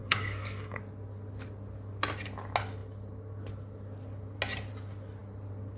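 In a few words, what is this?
spoon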